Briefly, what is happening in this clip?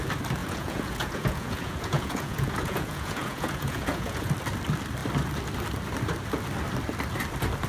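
Hailstorm with heavy rain: a dense, steady hiss peppered with many sharp ticks and cracks as hailstones strike the ground, the street and the parked cars.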